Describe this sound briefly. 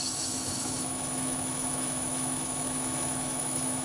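Chinese mini lathe running steadily with a high-pitched whine while a 1.5 mm carbide grooving insert plunges into a spinning brass bar.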